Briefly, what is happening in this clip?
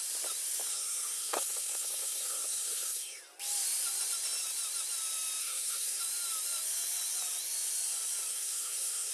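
Corded angle grinder grinding back fresh welds on a steel car sill in a rust repair: a steady high-pitched grinding whine.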